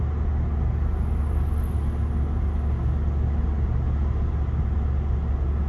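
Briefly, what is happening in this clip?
A car driving at steady speed on a country road, heard from inside the cabin: an even, low rumble of engine and tyre noise.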